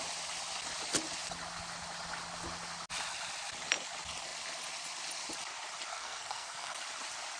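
Steady rush of a flowing river, with two short sharp clicks about a second and about three and a half seconds in.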